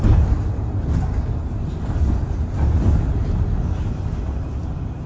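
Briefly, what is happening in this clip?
City bus in motion heard from inside the cabin.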